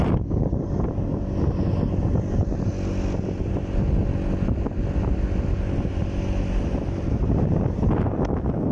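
Wind buffeting the microphone on a moving motorcycle, with the engine's steady hum faintly underneath.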